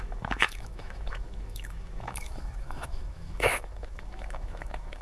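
Close-miked mouth sounds of eating a soft taro-paste dessert: wet smacking and chewing made up of many short clicks. The loudest click comes about three and a half seconds in, with another strong one about half a second in.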